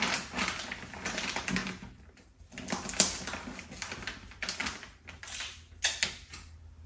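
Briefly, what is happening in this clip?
Gift wrapping paper being handled by hand: crisp crinkling and crackling in long spells of dense small clicks, broken by short pauses.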